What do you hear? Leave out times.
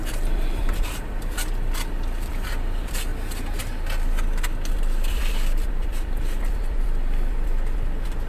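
A vehicle's engine running with a steady low rumble, under repeated scraping and knocking.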